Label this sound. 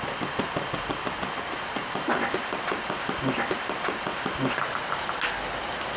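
sponge dabbing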